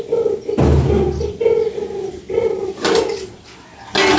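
Pigeons or doves cooing, a repeated low pulsing call. A sharp thump comes about a second in, and a loud clatter comes near the end.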